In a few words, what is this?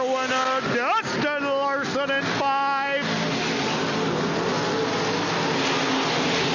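race car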